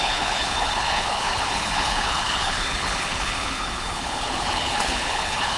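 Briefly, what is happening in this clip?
Handheld electric hair dryer blowing steadily over freshly spray-painted plastic panels to dry the paint: an even rush of air with a thin high whine.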